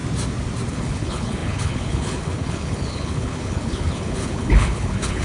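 Pencil scratching faintly on paper in short, irregular strokes as a small sketch is drawn.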